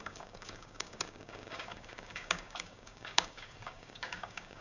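Irregular clatter of keys as reporters type on laptop keyboards, with two sharper key strikes a little past the middle.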